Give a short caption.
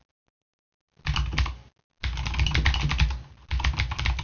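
Typing on a computer keyboard.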